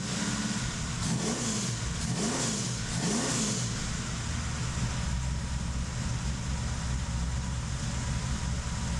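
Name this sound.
truck engine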